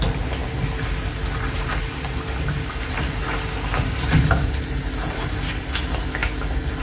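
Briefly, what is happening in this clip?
Battered potato slices (aloo pakoras) deep-frying in a wok of hot oil: a steady sizzle with scattered pops and crackles.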